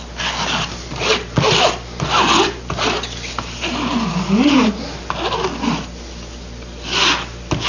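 A wooden-handled glue spreader scraping back and forth over vinyl tarp material, spreading wet vinyl cement in a series of short, irregular strokes.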